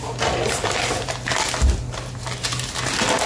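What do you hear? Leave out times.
Sugar bags rustling and crinkling as they are opened and handled.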